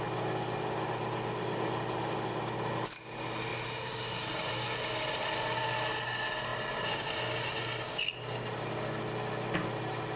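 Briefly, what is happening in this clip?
Ryobi benchtop band saw running with a steady motor hum.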